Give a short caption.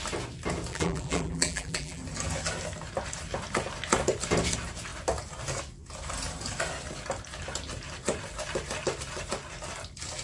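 Stirring a mix of apple compote, lemon juice and sugar in a saucepan, the utensil scraping and clinking irregularly against the pan.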